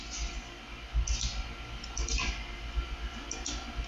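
Computer mouse and keyboard clicks: a few pairs of short sharp clicks about a second apart, over a low steady rumble.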